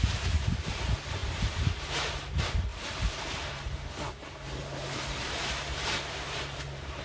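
Thin white packing sheets, windbreak fabric and clear PVC window panels crinkling and rustling in uneven bursts as they are handled and pulled apart, over a low rumble of wind on the microphone.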